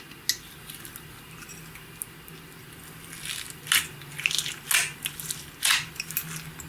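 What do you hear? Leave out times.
Clear slime being pressed, stretched and folded by hand with green sequin glitter worked into it, giving scattered sticky clicks and pops.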